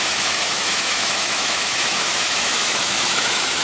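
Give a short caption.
Grail Falls, a tall waterfall cascading over rock cliffs, giving a steady, loud rush of falling water.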